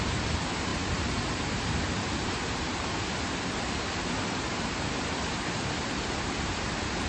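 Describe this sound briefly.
Heavy rain falling steadily, an even hiss with no thunder in it.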